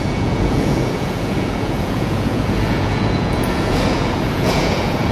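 Steady low rumbling background noise with a faint steady high-pitched tone, and a few faint clicks in the second half.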